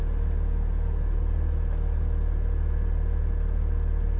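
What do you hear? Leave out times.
Front-load garbage truck packing its load: the engine revs up to drive the hydraulic packer.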